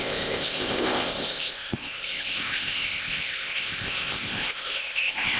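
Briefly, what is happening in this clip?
DeWalt angle grinder with a cutoff disc cutting into thick-walled square steel tubing. The steady grinding breaks off abruptly and starts again many times.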